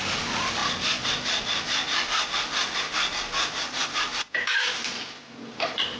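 Saw cutting through a plastic water pipe in quick, even strokes, about five a second, which stop abruptly about four seconds in. Then a metal spatula scrapes and clanks in a wok, loudest just after the saw stops, with two lighter scrapes near the end.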